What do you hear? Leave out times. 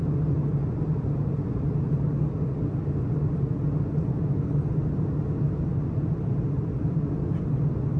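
Steady low rumble of an airliner cabin in flight, the engine and airflow noise running unbroken.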